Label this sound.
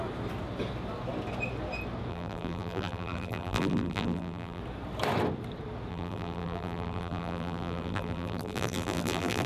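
engine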